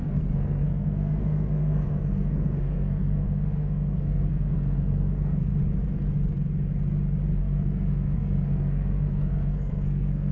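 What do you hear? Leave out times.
Car engine droning steadily at a constant cruising speed, with tyre and road noise, heard from inside the cabin.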